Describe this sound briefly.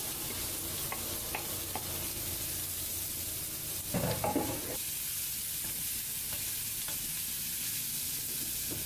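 Sausage, bacon and onion sizzling in a frying pan while a wooden spatula stirs them.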